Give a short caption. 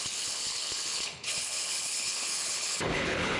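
MIG welding arc crackling and hissing on steel plate.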